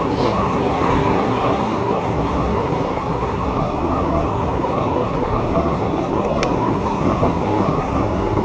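Rough ocean surf breaking and churning over a lava-rock shoreline: a steady rushing of white water. One brief sharp click sounds about two-thirds of the way through.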